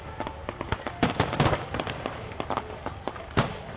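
Aerial fireworks shells bursting in a string of sharp bangs, a quick cluster between about one and two seconds in and a single loud bang about three and a half seconds in.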